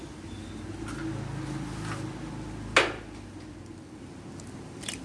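Eggs being cracked into a nonstick frying pan: one sharp tap of eggshell on the pan about two and a half seconds in, with lighter shell clicks near the start and again near the end, over a faint low hum.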